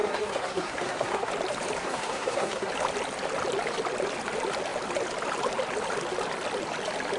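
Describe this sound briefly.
A small stream running over stones: a steady, even rush and babble of water, with little low rumble.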